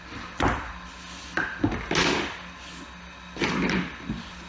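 Vinyl plank flooring and tools being handled and set down on a plywood subfloor: a string of sharp knocks and thuds, the loudest about two seconds in, and a longer scuff near the end.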